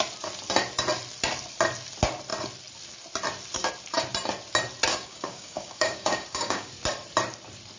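Shallots, curry leaves and dried red chillies sizzling in oil in an aluminium kadai while a metal spatula stirs them, scraping and clinking against the pan about three times a second. The stirring stops shortly before the end, leaving the sizzle.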